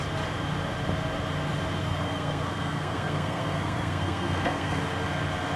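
Vehicle engine idling steadily: a low, even hum with a few steady tones above it.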